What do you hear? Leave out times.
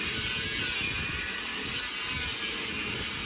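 A power tool running steadily with a hissing whine.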